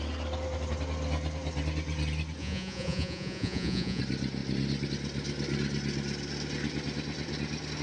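Rice combine harvester's engine running steadily as the machine drives across a muddy paddy, its note shifting about three and a half seconds in.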